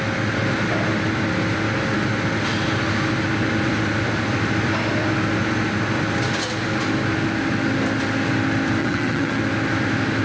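Factory machinery running with a steady hum and hiss, with a few faint clicks about two and a half and six and a half seconds in.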